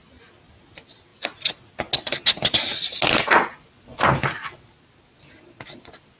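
Sheets of paper rustling and crackling as one handwritten sign is swapped for the next: a run of crisp rustles starting about half a second in, loudest around the middle and tapering off near the end.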